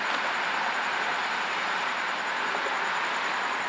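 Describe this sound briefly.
Steady rushing wind and road noise of a car driving along.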